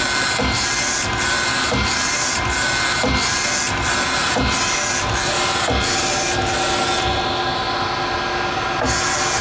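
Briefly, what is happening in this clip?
Dreamjet UV flatbed inkjet printer printing.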